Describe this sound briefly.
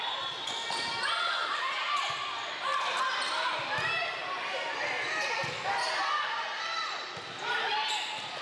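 Indoor volleyball rally: the ball struck again and again in serves, passes and hits, over a steady mix of players calling out and spectators talking, in a large gym.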